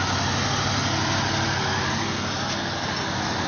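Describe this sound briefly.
Heavy overloaded truck's diesel engine labouring steadily under load as the truck pulls slowly over loose dirt, a continuous low engine note under a broad rushing noise.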